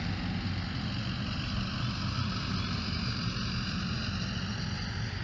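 Pickup truck driving past on the road above, its engine and tyres making a steady hum.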